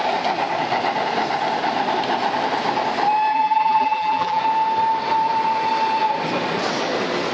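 A model train running past on a layout, a steady rolling rumble under general hall noise. About two and a half seconds in, a single steady whistle tone sounds for about three seconds and cuts off.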